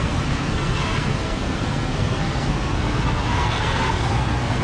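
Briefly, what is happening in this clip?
Dense, slow city road traffic: a steady mix of car, rickshaw and motorbike engines with tyre noise on the wet road. A few short horn toots sound now and then.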